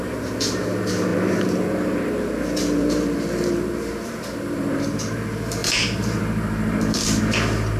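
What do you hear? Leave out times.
A kitchen knife cutting an onion on a wooden chopping board, giving a few scattered sharp knocks of the blade on the board, over a steady low background hum.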